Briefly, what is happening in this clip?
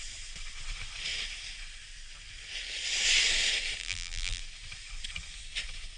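Snowboard edge scraping and hissing across groomed snow during carved turns.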